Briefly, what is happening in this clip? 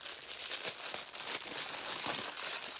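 Clear plastic bag crinkling and rustling as it is handled and emptied, with scattered clicks of plastic Beyblade tops knocking together.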